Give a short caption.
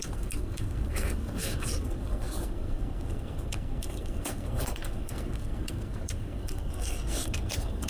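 Close-miked eating sounds: a person chewing hand-fed rice and boiled greens, with wet smacking and many scattered short clicks over a steady low hum.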